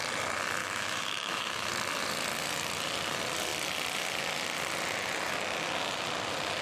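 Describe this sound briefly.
Several Bandolero race cars lapping a short oval track, their small engines running at racing speed in a steady, continuous mix of overlapping engine notes.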